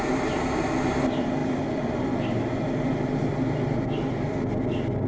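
Electric kettle heating a small amount of water toward the boil: a steady rumbling noise with a few faint ticks. The kettle's newly replaced power base is passing current and the element is working.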